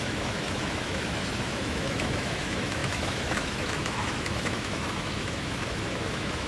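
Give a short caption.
Steady hurricane rain falling on lawns and wet pavement, with wind, and a few faint ticks of single drops through the even hiss.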